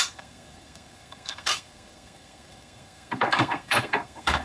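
Clicks and clinks of a Lee Auto-Prime hand priming tool and brass .308 cases being handled: a single click near the start, another about one and a half seconds in, then a quick run of clicks and clinks from about three seconds as a primed case is set into the plastic loading block.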